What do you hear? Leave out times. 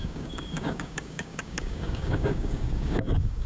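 Wind rumbling on the microphone.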